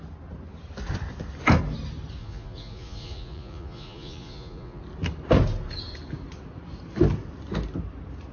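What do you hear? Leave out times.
Sharp thumps and knocks from a car's folding rear seat and doors being handled: four loud ones spread across the stretch, with smaller clicks between, over a low steady hum.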